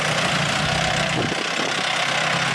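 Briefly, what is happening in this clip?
Tractor engine running steadily as it works, its low drone swelling and easing several times.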